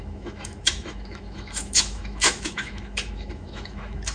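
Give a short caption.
A person chewing a mouthful of pho noodles and herbs.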